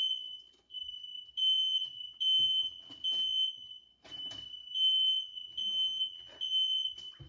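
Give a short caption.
Household smoke alarm going off, set off by cooking.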